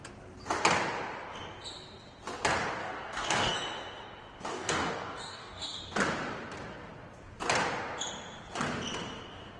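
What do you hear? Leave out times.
A squash rally.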